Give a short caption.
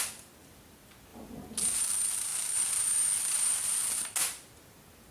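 50 kV high-voltage supply powering a foil-and-wire ionocraft: a steady high-pitched whine over a hiss while it is energised.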